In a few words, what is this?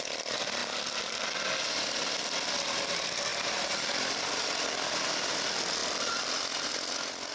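lawnmower engine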